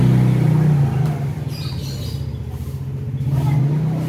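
A motor vehicle engine running nearby with a low, steady hum, loudest at the start, easing off in the middle and swelling again near the end.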